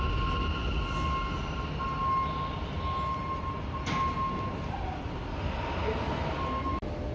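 New York City subway train at an elevated station: a low rumble under a steady high-pitched whine that stops about seven seconds in, with a single sharp clank about four seconds in.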